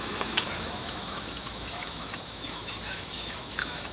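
Jindo dog licking ice cream from a small plastic cup held out to it: a few faint, scattered wet tongue clicks over a quiet background.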